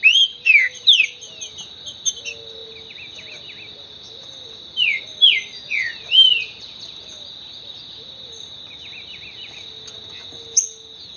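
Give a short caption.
Green-winged saltator (trinca-ferro) singing.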